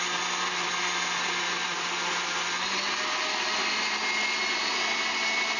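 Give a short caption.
KitchenAid tilt-head stand mixer running steadily while beating pudding.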